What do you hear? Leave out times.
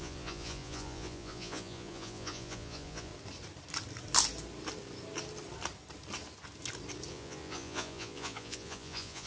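Close-up eating sounds: chewing and crunchy bites.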